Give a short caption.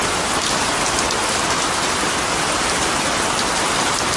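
Steady rain on a window pane: an even hiss with scattered sharp ticks of single drops striking the glass.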